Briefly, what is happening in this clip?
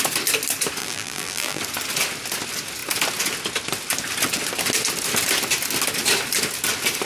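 Hail falling steadily: a dense, continuous patter of small ice pellets striking the ground and nearby surfaces, with many sharp ticks.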